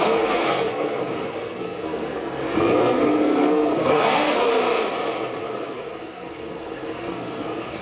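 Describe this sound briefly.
Modified Corvette LS V8 with long-tube headers, an X-pipe and a titanium exhaust, accelerating hard several times.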